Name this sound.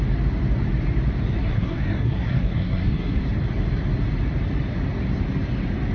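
car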